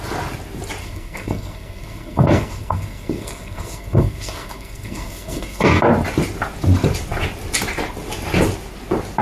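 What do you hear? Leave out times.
Scattered clinks, knocks and scrapes of a serving spoon against a baking tray, ceramic bowl and plate as food is dished out.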